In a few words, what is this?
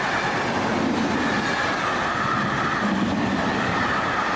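freight train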